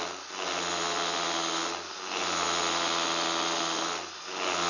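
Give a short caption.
Mollar MLR-CID20500-U cordless hammer drill in hammer mode, boring an 8 mm masonry bit into concrete block.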